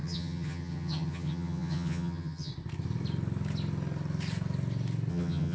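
A motor vehicle engine running steadily, with a brief dip about two seconds in. Short falling bird chirps repeat over it.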